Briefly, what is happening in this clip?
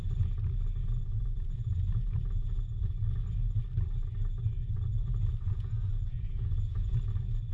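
Steady low rumble of a moving railway passenger coach, heard from on board, with wind buffeting the microphone. It runs on without breaks or rhythm.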